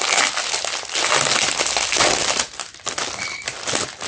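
Plastic packaging of a diamond painting kit crinkling and rustling as it is handled, in irregular crackles with a brief lull about three seconds in.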